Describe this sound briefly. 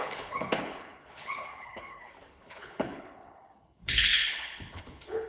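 German Shorthaired Pointer puppy whining and yipping in a few short, high calls, with soft thuds of paws on the mat and floor.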